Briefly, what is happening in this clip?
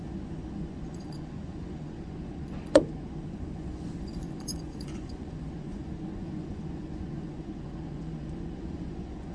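Steady low machine hum.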